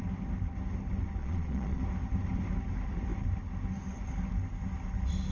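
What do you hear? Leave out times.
Wind rushing over the microphone and tyre rumble from a road bike riding at speed, steady throughout.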